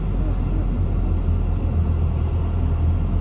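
Steady low engine and road rumble heard from inside a car's cabin while following a heavy lorry, with no distinct events.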